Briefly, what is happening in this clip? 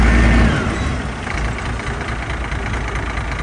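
Heavy diesel machinery engine running steadily with strong low-pitched sound.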